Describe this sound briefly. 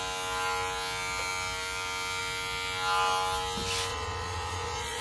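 Electric hair clippers buzzing steadily as they taper short hair at the nape of the neck.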